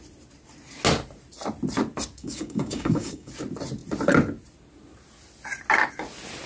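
Plastic coolant expansion tank cap being unscrewed by hand through a rag: a sharp click about half a second in, then a run of short rustles and clicks, and one more near the end.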